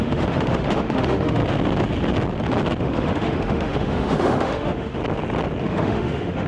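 Moving regional train heard through an open window, with steady running noise and wind buffeting the microphone. Rapid irregular clatter runs through it.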